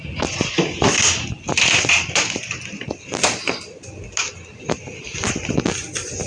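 Irregular scuffs, rustles and sharp clicks from a black cat playing on carpet, mixed with phone handling noise.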